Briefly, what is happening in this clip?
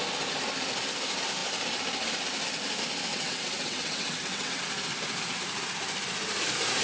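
LNER A4-class three-cylinder 4-6-2 steam locomotive No.4464 "Bittern" approaching and running through at speed with its train.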